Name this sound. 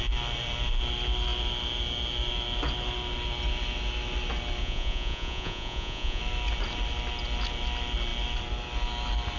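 machine hum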